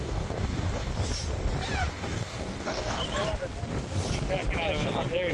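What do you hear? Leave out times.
Strong wind buffeting the microphone.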